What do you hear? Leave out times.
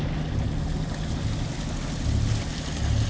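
Sailboat's engine running steadily under way, a low hum that swells and eases, with water rushing along the hull and some wind.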